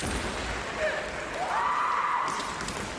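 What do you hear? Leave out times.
Kendo competitors' kiai: a short cry.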